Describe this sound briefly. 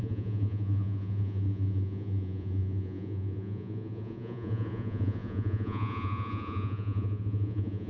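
Motorcycle engine running under way, heard from on board the bike, its pitch falling and rising several times with throttle and gear changes over a steady rush of noise. A few brief high-pitched sounds cut in.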